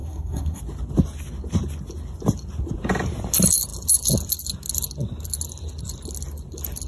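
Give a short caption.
A cat grunting in short low sounds while the small bell on her collar jingles as it is handled.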